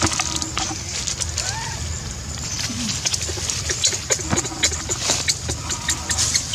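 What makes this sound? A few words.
baby monkey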